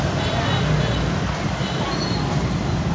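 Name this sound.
traffic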